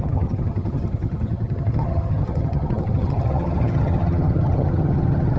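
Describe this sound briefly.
Bajaj Pulsar 125's single-cylinder engine running as the motorcycle is ridden at low speed, its pitch rising and falling with the throttle over a steady low rumble.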